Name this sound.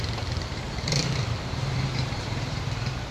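road traffic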